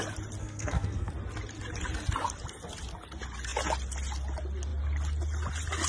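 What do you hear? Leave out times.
Water splashing and trickling in a plastic tub as a baby elephant's trunk swishes and dips into it, scattered small splashes over a steady low rumble.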